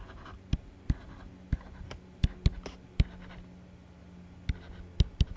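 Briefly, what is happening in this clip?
Stylus tip tapping and scratching on a tablet surface while numbers are handwritten.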